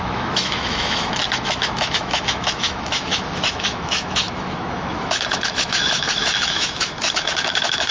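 Single-cylinder live-steam engine of a 1-inch scale Case traction engine model being started: a few uneven puffs and clicks as it is turned over, then from about five seconds in it picks up into a rapid, even exhaust beat. Steam hisses from the open cylinder drains under the beat.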